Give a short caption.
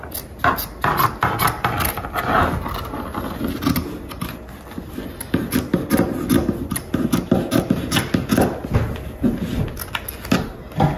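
Fabric shears cutting through two layers of fleece: repeated, irregular snips, each blade closure a short crisp click with the rasp of fabric being sheared and rubbed.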